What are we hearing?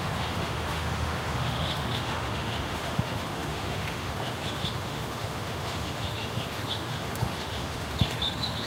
Light Rain with Birds in the background.
rain, birds, light, field-recording, nature